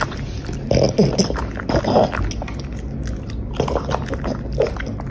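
A French bulldog chewing beef strips and sweet potato taken from chopsticks: irregular wet chewing and biting clicks that come in short clusters.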